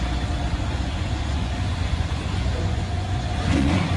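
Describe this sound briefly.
Mercedes-Benz SUV's engine idling with a steady low rumble.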